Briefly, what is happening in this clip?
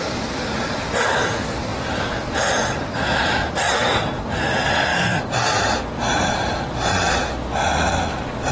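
A young man breathing heavily in quick, ragged gasps, about a dozen breaths, some with a slight catch of voice.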